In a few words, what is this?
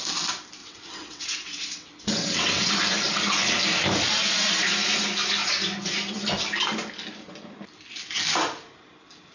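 water tap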